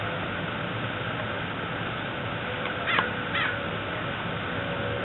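A bird calls twice in quick succession, two short downward-gliding calls about half a second apart, about three seconds in. Steady outdoor background hiss runs underneath.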